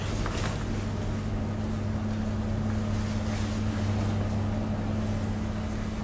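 Steady low mechanical hum with an even rushing of air, the sound of room ventilation or air conditioning running.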